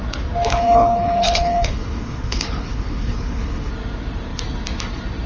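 A steady single-pitch beep about a second long, starting about half a second in: a speaker test tone from the BMW E64's audio system. Sharp short clicks are scattered around it.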